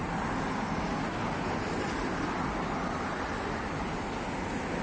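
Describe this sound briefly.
Steady city street traffic: cars driving past on the road beside the pavement, a continuous noise of tyres and engines.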